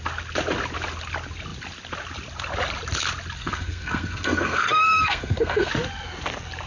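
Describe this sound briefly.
Water splashing and slapping in a small inflatable pool as a toddler plays in it, in irregular bursts.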